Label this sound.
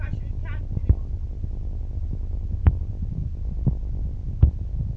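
car engine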